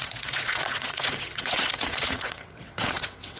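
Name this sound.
card pack wrapper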